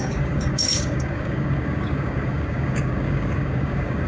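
A few light clinks against a plate while eating by hand, the clearest one about a second in with a short high ring, then fainter ticks, over a steady low hum.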